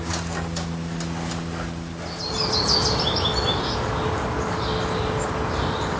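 Small clicks and rustles of electrical wire being handled and fed through a wall hole, over a steady electrical hum. About two and a half seconds in this gives way to outdoor ambience, with a bird chirping a quick run of high notes and a few fainter chirps after.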